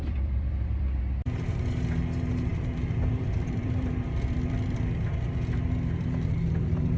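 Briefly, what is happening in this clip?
Farm tractor engine droning steadily, heard from inside the cab while towing a grain cart.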